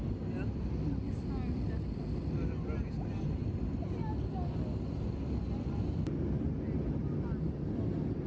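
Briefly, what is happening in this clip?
Steady, loud cabin noise of a jet airliner in flight, a deep even rumble of engines and airflow heard from a window seat.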